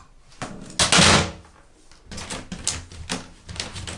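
Handling sounds of a suction anti-slip bath mat being put into an empty acrylic bathtub and pressed down: a loud, short rush about a second in, then a series of separate knocks and taps.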